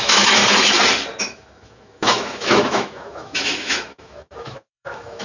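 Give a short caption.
Dishes and cutlery being handled: a series of separate clinks and knocks.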